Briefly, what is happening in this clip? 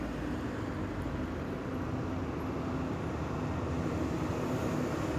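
Street traffic with a heavy diesel truck, a concrete mixer truck, passing close by.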